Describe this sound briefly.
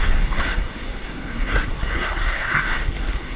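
Canyon Torque FRX freeride mountain bike descending a dirt trail, heard from a helmet-mounted camera.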